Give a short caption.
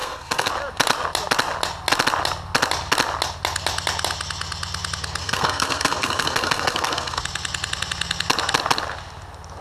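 Paintball markers firing rapid strings of sharp shots, several separate volleys with short pauses between, the loudest ones close by.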